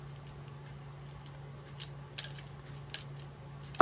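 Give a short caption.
A bolo knife's blade striking and cutting into the rim of a bamboo fishing-line spool to slice a slit for the hook.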